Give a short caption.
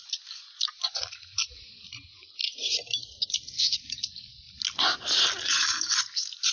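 Close-up eating of braised lamb ribs and radish: chewing and biting, with wet mouth sounds and quick crunchy clicks throughout.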